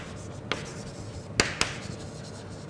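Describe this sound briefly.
Writing on a lecture board: a few sharp taps.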